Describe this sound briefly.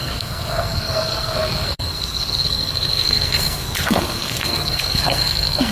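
Steady pulsing animal calls, a high repeated tone and a lower one.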